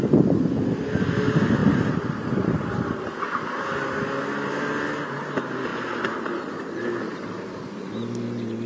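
1986 Mazda RX-7 FC's naturally aspirated 13B twin-rotor Wankel engine at racing revs. It is loud as the car passes close by, then quieter as it pulls away, its pitch stepping up and down with throttle and gear changes.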